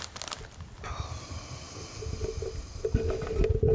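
A man snoring, a steady nasal tone that grows into a few low snorts towards the end. At the very start the plastic wrapping of a toilet-paper pack crinkles briefly.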